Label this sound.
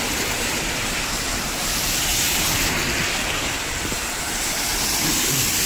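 rain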